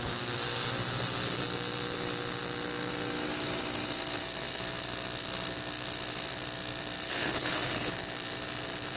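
AC TIG welding arc on aluminum plate, buzzing steadily with a hiss, run with the heat set too high so the puddle burns into the base metal.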